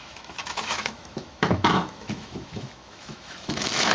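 A plastic cellophane sleeve crinkling and rustling as it is cut open with scissors and a pad of paper is slid out of it. The crackling comes in uneven bursts, loudest about halfway through and again near the end.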